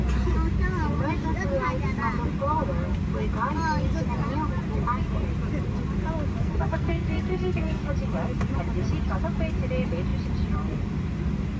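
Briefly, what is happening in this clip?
Steady low drone of a parked airliner's cabin.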